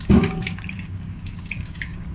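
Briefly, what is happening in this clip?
Hands rubbing and squeezing soaked shiitake mushrooms in a steel bowl of cornstarch water: wet squishing, drips and small splashes.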